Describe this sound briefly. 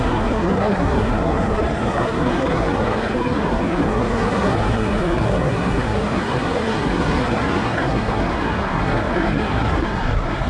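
River whitewater rushing steadily around a raft, with wind buffeting the microphone.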